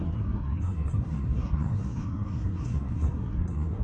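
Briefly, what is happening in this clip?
Birds chirping and calling, many short high notes scattered throughout, over a steady low rumble.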